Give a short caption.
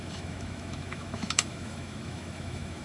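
Metal clicks from a heavy-duty stapler's staple cover being slid back into its magazine and locked.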